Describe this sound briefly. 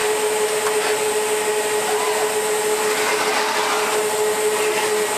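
Nov-O-Matic automatic sectional warper running as its drum winds yarn bands: a steady machine hum with one constant tone over an even hiss.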